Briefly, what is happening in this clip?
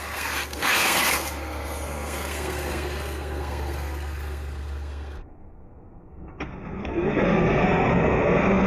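Traxxas TRX6 six-wheeled RC truck on small paddle tires driving through mud: electric drivetrain running with the tires churning and slapping wet mud, in several short cuts.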